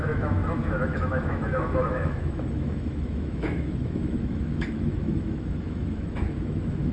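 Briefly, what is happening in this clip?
Soyuz-2.1a rocket engines during ascent: a deep, steady rumble that slowly fades as the rocket climbs away. Voices are briefly heard over it a few times.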